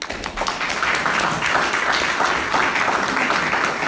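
Audience applauding: a few scattered claps that build within about a second into full, steady applause.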